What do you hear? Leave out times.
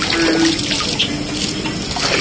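Knee-deep floodwater trickling and splashing softly as someone wades through it, with small irregular splashes.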